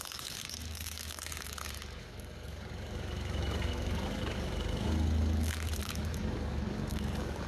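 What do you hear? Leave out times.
Forklift engine running as its tyre rolls slowly over plastic toys and soft objects, with several sharp cracks of plastic breaking under the wheel.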